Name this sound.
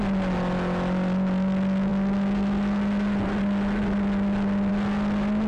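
car engine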